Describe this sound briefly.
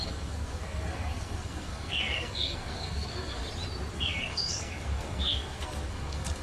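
Small birds chirping, many short high calls scattered throughout, over a steady low hum.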